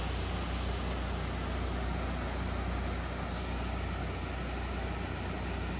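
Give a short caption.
Steady rushing of river water spilling through sandbag barriers, under a low steady engine hum.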